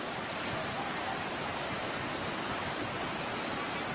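Muddy floodwater rushing in a swollen river in full spate: a steady, even rush of turbulent water.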